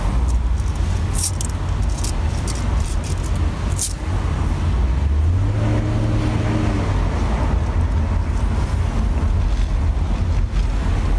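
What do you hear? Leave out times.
Car interior noise while driving in town traffic: a steady low rumble of engine and road.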